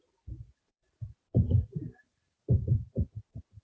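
A man's voice muttering in short, muffled fragments, separated by near silence.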